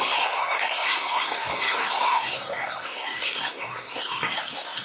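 Water splashing and trickling as an even hiss, with a few light clicks.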